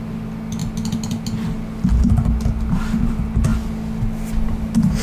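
Typing on a computer keyboard: a quick run of key clicks about half a second in, then scattered, heavier key strikes, over a low steady hum.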